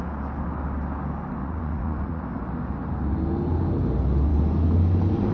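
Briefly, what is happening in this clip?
Audi e-tron GT electric car driving by: road and tyre noise with a low hum.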